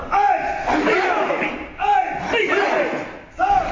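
Three short shouts, about a second and a half apart, from a karate class drilling punches in unison, echoing in a large hall.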